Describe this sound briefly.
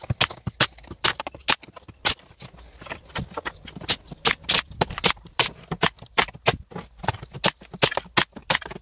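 Pneumatic brad nailer firing again and again into plywood.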